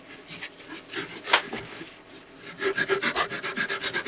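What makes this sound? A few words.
wood rubbing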